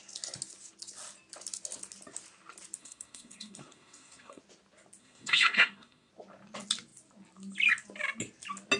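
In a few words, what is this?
budgerigar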